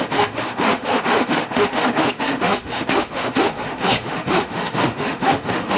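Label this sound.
handsaw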